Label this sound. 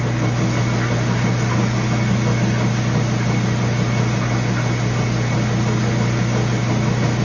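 machine hum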